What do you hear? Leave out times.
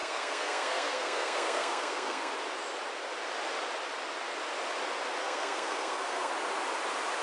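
The rushing murmur of thousands of European starlings' wingbeats in a murmuration flock, a dense, even whoosh that swells and eases several times as the flock wheels nearer and farther.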